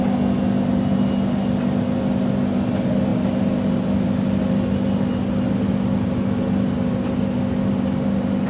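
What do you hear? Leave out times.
Cabin running noise of a driverless Doha Metro train on elevated track: a steady low hum over rolling rumble.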